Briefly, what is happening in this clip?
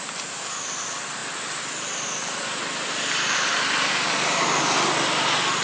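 Road traffic passing.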